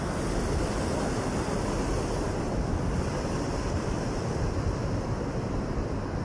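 Steady rush of high river water pouring through a weir's gates, with wind buffeting the microphone.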